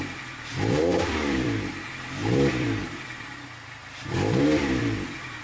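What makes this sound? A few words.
car exhaust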